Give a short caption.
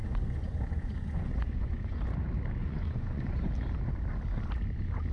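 Steady, heavy low rumble of wind and road noise on a trike-mounted GoPro's built-in microphone while riding a recumbent trike, with a woman's voice faintly heard now and then under it.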